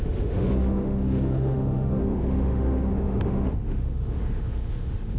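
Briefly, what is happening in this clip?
Fishing boat's engine running, with wind buffeting the microphone.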